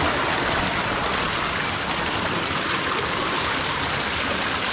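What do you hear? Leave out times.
Fast-flowing, shallow stream rushing steadily over rocks.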